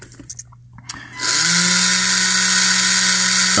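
Small electric ballast pump motor in an RC submarine's watertight cylinder starting up about one and a half seconds in, rising briefly in pitch as it spins up, then running steadily. The battery and link monitor has gone into failsafe mode and is running the pump to blow ballast.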